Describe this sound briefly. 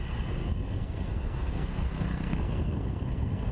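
Motorbike riding along a road: the small engine running under a steady rumble of wind and road noise on the microphone.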